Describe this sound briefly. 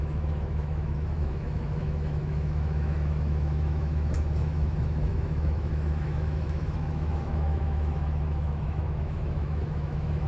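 Scania N230UD Enviro 400 double-decker bus on the move, heard inside on the upper deck: a loud, steady low drone from its five-cylinder Scania DC9 diesel mixed with road noise.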